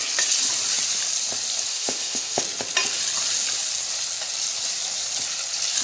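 Sliced onions frying in oil in a metal pot, with a steady sizzle. A spoon stirs through them, knocking and scraping against the pot several times in the first half, after which only the sizzle goes on.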